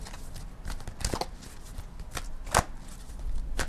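An oracle card deck being shuffled by hand: irregular soft flicks and slaps of cards against one another, a few sharper ones about a second in, near three seconds and near the end.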